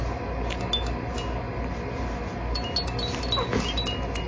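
Light, high tinkling chime notes, scattered and irregular and thicker in the second half, over a low steady hum. A brief falling squeak from the baby comes about three-quarters of the way through.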